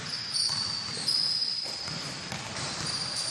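Basketball game sounds in a gym: a basketball bouncing on the court, with players' shoes thudding and squeaking on the floor. The thin high squeaks come and go.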